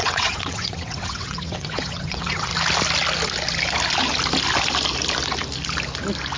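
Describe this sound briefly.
Shallow muddy water splashing and trickling in uneven bursts as hands and a plastic basket scoop through mud full of small fish, with scattered sharp wet clicks.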